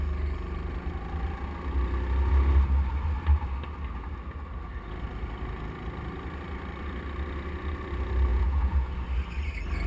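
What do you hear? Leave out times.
Indoor go-kart engine running under the driver, its revs rising and falling through the corners, with a few brief high-pitched tyre squeals.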